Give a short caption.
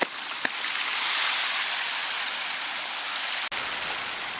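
Shallow stream running steadily over a gravel bed, with a few sharp clicks.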